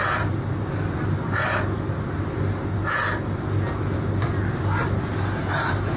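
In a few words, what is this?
breathing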